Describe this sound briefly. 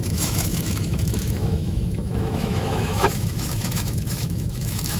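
A knife slicing raw tuna on a plastic cutting board, with a disposable plastic glove crinkling, over a low steady hum.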